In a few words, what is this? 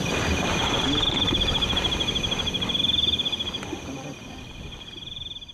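cricket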